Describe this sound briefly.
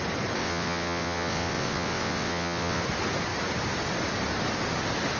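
Mountain waterfall pouring and splashing down a steep rock face: a steady, unbroken rush of falling water.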